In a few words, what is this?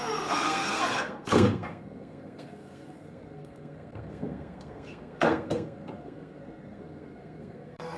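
cordless drill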